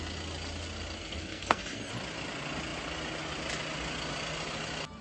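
Car engine running at idle, its low rumble dropping away a little over a second in, followed by a single sharp click.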